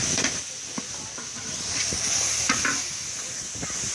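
Food sizzling in a hot pan with a steady hiss while a utensil stirs it, scraping and knocking against the pan several times.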